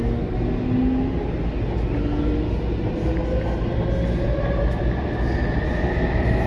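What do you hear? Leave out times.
Taipei Metro C321 train heard from inside the car.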